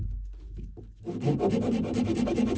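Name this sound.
hand saw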